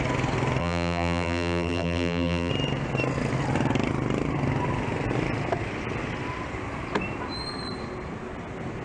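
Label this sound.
traffic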